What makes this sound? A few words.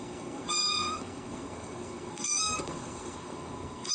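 kitten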